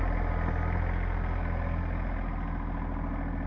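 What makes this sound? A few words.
tractor engine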